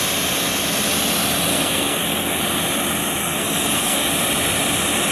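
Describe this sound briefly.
Runway rubber-removal truck running its high-pressure water-jetting cleaning head: a steady, loud mechanical drone of engine and pumps with a dense hiss over it, unchanging throughout.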